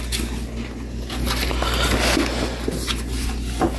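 Paper rustling and crinkling as a birthday present is unwrapped, quiet and irregular, with a short knock near the end.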